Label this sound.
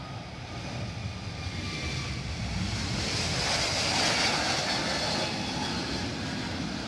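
jet airliner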